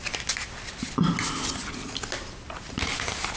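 A small deck of fortune-telling cards being cut and sorted by hand: faint scattered clicks and rustles of the cards, with a slightly louder one about a second in.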